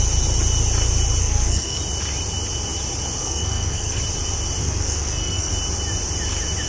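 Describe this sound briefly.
Motorcycle engine idling with a low, steady rumble, under a steady high-pitched drone.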